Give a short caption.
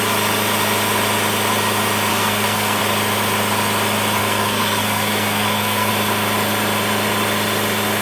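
Wood-Mizer portable band sawmill running steadily, its engine and band blade sawing through a cherry log.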